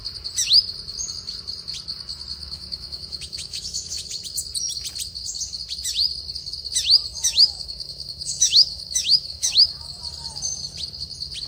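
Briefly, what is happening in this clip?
Sunbirds calling: short, sharp down-slurred chirps repeated at irregular intervals over a steady high insect drone.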